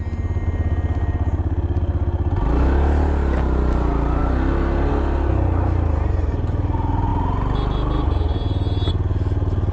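Yamaha R15M motorcycle's 155 cc single-cylinder engine running as the bike is ridden. About two and a half seconds in it gets louder.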